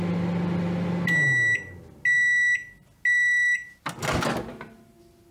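Microwave oven running with a steady hum that winds down in pitch as it stops. Then come three high beeps about a second apart, followed by a clatter as the door is opened.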